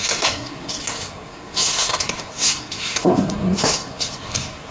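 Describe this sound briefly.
Plastic cling film crinkling and rustling as it is stretched over a bowl of dough and pressed down by hand, in irregular crackly bursts.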